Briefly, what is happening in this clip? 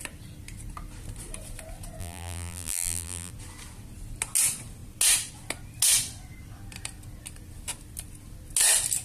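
Sharp clicks and knocks of a tool prying and tapping at a sealed plastic power-adapter case to open it. The strikes come scattered.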